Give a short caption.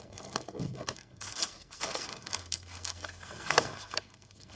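A rotary dial telephone being handled and reassembled: its plastic shell and metal base plate clicking, scraping and rattling in irregular clusters.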